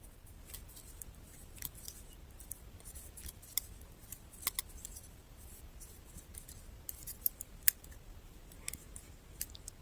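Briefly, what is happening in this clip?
Thin metal double-pointed knitting needles clicking against each other as stitches are knitted, in faint, irregular clicks.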